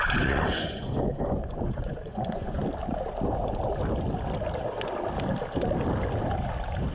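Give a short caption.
Muffled underwater noise picked up by a camera held below the surface: water swishing and gurgling against the housing, swelling and fading irregularly.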